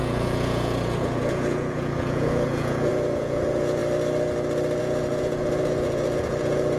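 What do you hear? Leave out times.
Briggs & Stratton Classic engine on a Viking walk-behind mulching mower running steadily after a carburettor refurb, just started.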